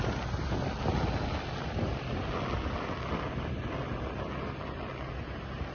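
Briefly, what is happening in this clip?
Small motor scooter running steadily underway, heard from the seat of the moving bike, with wind buffeting the microphone.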